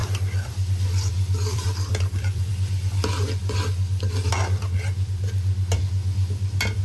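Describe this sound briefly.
Metal ladle stirring and scraping radish pods (moongray) frying in masala in an aluminium pot, with sizzling and irregular clinks of the ladle against the pot. A steady low hum runs underneath.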